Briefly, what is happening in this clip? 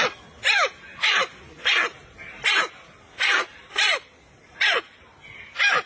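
Baby macaque crying.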